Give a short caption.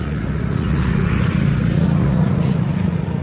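A motor vehicle's engine passing by.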